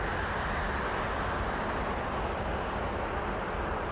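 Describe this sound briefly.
Airbus A320's twin IAE V2500 turbofan engines at takeoff thrust: a loud, steady rush of jet noise as the airliner lifts off and climbs out, slowly growing quieter as it draws away.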